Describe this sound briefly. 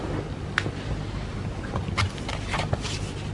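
Hands handling the cardboard box and card and paper items of a fan membership kit.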